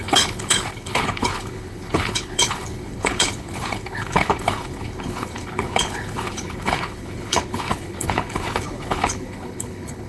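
A hand rubbing and stirring soaked dal in a stainless steel bowl: the wet grains and fingers clatter against the metal in irregular sharp clicks and rattles, which die away a second before the end.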